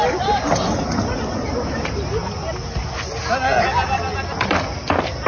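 A skateboard thrown down onto concrete with a sharp clack, its wheels rolling with a low rumble, then two more sharp clacks about half a second apart near the end.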